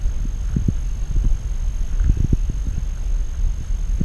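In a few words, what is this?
camera handling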